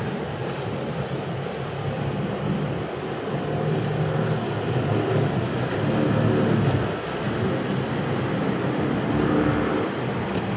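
Twin outboard motors of a center-console boat running at speed through choppy water, over a steady rush of spray and surf. The engine note grows louder from about three seconds in as the boat passes close.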